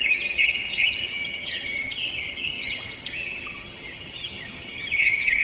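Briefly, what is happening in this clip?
Birds calling in the trees.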